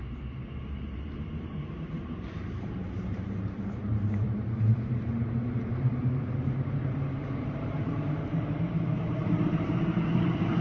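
Elizabeth line train running in the station behind the platform screen doors: a low rumble with a motor hum that grows louder over about twelve seconds, then eases off near the end.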